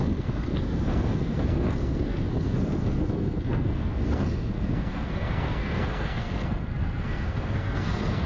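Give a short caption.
Wind buffeting the camera's microphone at skiing speed, a loud, steady rush, with the hiss and scrape of skis carving over packed groomed snow.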